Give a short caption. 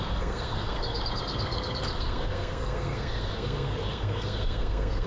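Morning nature ambience of birds calling.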